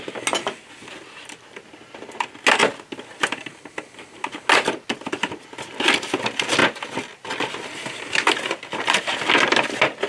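Cardboard box being cut open with a knife and its plastic-windowed packaging handled: a run of sharp crackles, clicks and crinkles, with a longer rustle about a second before the end.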